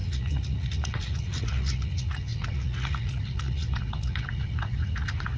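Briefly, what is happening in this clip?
Cat eating from a wooden tray: faint, irregular small clicks of chewing and licking, over a steady low hum.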